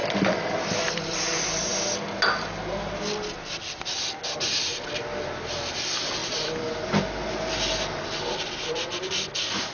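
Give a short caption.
Hand-worked scraping and rubbing on the metal of a Mercedes Vito subframe's empty bushing bore as it is prepared for new bushings.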